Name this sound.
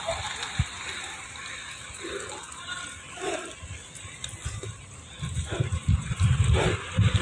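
wind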